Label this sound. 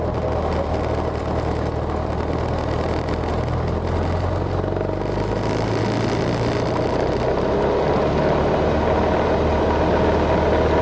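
airplane engine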